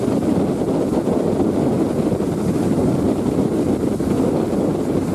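Steady wind buffeting the microphone on the deck of a moving JR Miyajima passenger ferry, over the low rush of the ferry's engine and the water.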